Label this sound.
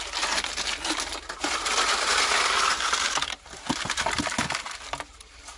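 concrete mixing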